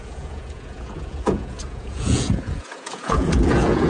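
Honda Acty van's rear sliding door being unlatched and opened: a sharp click about one and a half seconds in, another loud click just past three seconds, then a rough rumbling as the door rolls open.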